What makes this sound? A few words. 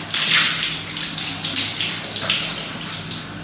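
hose water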